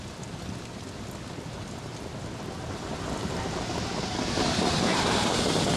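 Rumbling noise of the field of trotters and their sulkies approaching at the start of the race, growing steadily louder, with a hiss building over it in the last couple of seconds.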